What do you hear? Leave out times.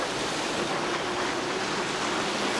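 Large outboard engines on center-console speedboats running at high speed, a steady engine drone over the rush of wake, spray and choppy water, with wind on the microphone.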